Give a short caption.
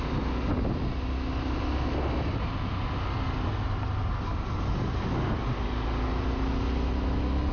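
Small, low-displacement motorcycle engine running under way, its pitch climbing and settling back several times as it pulls, over a steady rush of wind and road noise.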